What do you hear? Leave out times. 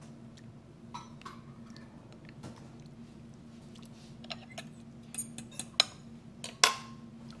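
Soft wet squelching and faint clicks of catfish pieces being worked by hand in a bowl of milky wash.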